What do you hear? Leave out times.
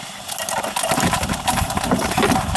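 Plastic push-fit plumbing pipe and fittings being handled and fitted.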